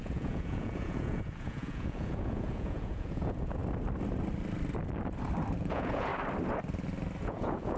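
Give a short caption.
Heavy wind rumble on the microphone mixed with motor scooter engines running, surging now and then.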